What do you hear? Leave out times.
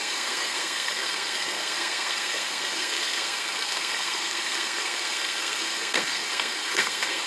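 Kitchen knife chopping ginger on a plastic cutting board. Sharp knocks.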